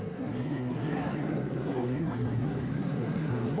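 Kart engines running steadily in the background, with a faint murmur of voices.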